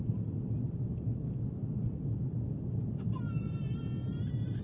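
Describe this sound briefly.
Airbus A340 cabin noise during the climb after take-off: the steady low drone of its four CFM56 engines and the airflow.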